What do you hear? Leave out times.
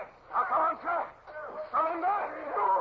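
Several men shouting and yelling over one another in a staged radio-drama sea battle, with no clear words: the clamour of a boarding fight.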